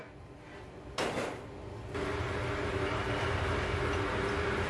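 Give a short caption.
Metal lathe with a truck clutch flywheel mounted, running with a steady hum.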